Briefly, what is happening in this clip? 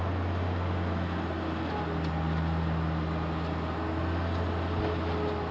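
1995 Gehl 5625SX skid steer loader's engine running as the machine drives and works.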